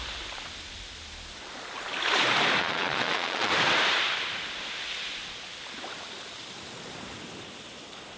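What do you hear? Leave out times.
Sea waves washing onto a sandy beach.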